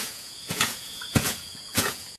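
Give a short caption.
Steady chirring of insects.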